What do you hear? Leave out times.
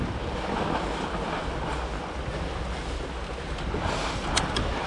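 Wind buffeting a GoPro Hero 10's microphone as a fat bike is ridden along a groomed snow trail, a steady rushing mixed with rolling tyre and drivetrain noise. A few sharp clicks come through now and then.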